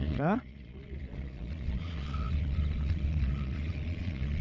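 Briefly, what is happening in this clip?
Strong wind rumbling on the microphone over open sea.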